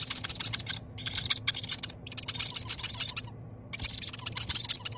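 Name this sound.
parrot chick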